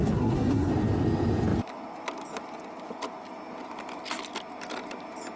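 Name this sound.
door panel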